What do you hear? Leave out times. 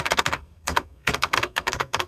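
Computer keyboard typing.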